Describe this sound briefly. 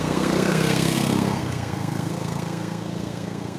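A motor vehicle's engine passing.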